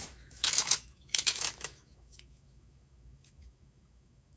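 Plastic Beyblade tops and parts being handled: a few short rustles and clicks in the first two seconds, then only faint, scattered clicks.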